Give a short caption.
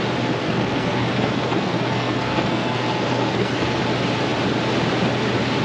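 Case IH 2388 combine harvester running steadily while harvesting corn: a continuous mechanical rush with a faint wavering whine over it.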